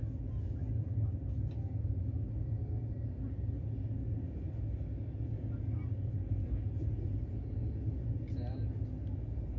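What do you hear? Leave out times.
Steady low rumble of a moving train, heard from inside the passenger carriage, with faint voices in the background.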